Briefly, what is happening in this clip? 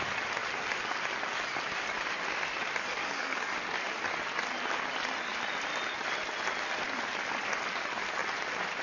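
Large crowd applauding steadily, the clapping dense and unbroken, with a few shouts rising above it.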